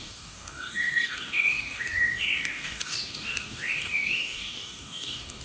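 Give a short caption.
Small birds chirping and singing in clusters of short rising and falling notes. Through it come scattered sharp clicks and taps as chicken eggs are cracked open by hand.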